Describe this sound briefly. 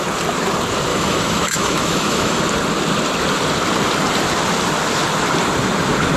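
Ocean surf washing over and around shoreline rocks.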